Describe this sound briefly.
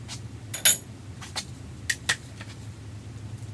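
Ramrod and rifle being handled while a .50 muzzleloader is loaded: scattered light metallic clicks and taps, a few of them sharper. A steady low hum runs underneath.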